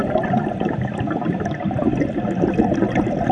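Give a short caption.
Muffled underwater gurgling and bubbling from a scuba diver, heard through an underwater camera, churning on without a break.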